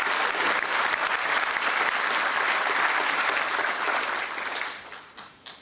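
Audience applauding, the clapping thinning out about four and a half seconds in and ending in a few last separate claps.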